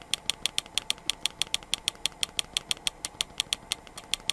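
Rapid, evenly spaced clicking, about eight a second, as a Fire Stick app list is scrolled down with the remote.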